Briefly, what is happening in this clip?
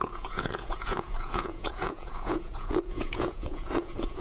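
A person biting and chewing a dry block of Chinese loess clay right at the microphone: a continuous run of dense, crackly crunching and scraping with no pauses.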